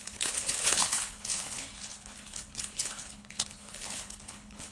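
Plastic packaging crinkling and crackling as it is handled and pulled open by hand, in irregular rustles that are busiest in the first second or so.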